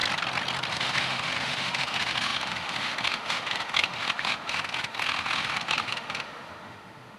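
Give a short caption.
The Bristol Freighter's two Bristol Hercules 14-cylinder sleeve-valve radial engines running with a steady hum.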